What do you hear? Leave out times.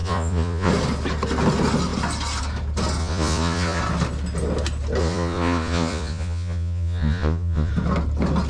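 Metal gas grill being lifted and shoved onto a pile of scrap metal in a pickup bed: irregular clanks, rattles and scrapes of sheet metal and steel knocking together, over a steady low hum.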